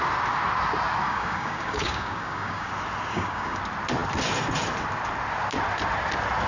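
A glass storm door swings open and shuts, followed by a few sharp knocks and taps as someone steps out onto a wooden deck in flip-flops, over a steady outdoor hiss.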